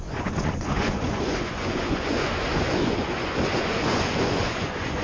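Downhill mountain bike descending fast on a rough dirt trail: wind rushing over the helmet-mounted microphone together with the steady rumble and rattle of tyres and bike on the ground. It is briefly quieter just after the start.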